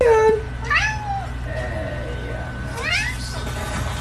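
Domestic cat meowing several times, short calls that rise and fall in pitch.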